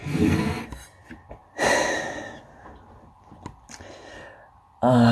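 A man's breathing: two soft exhales or sighs, then a short low hum starts near the end.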